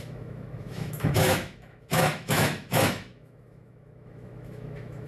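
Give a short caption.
Tools and metal hardware knocking and clattering in short groups of two to four sharp strikes, with a few single knocks later, over a steady low hum.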